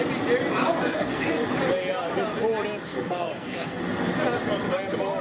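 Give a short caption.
Steady rushing noise of a high-pressure propane jet cooker burning under a large crawfish boil pot, with indistinct voices of people talking around it.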